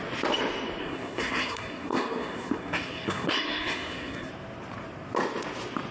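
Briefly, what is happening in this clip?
Tennis ball being struck back and forth by rackets in a rally on an indoor court.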